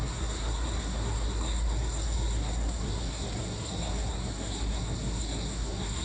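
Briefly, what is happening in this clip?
Outdoor evening ambience: a steady high-pitched insect drone over a low rumble.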